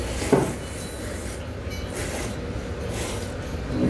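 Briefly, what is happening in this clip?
A person slurping noodles in long, hissing sucking draws over a steady low hum of the room.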